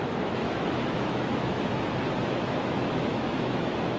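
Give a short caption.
Steady rushing noise with no distinct sounds standing out.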